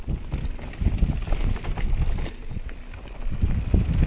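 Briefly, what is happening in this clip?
Wind buffeting a GoPro HERO Session's microphone during a fast descent on a Canyon Spectral mountain bike, over the rumble of its tyres on a dirt trail. Scattered clicks and knocks come from the bike rattling over bumps.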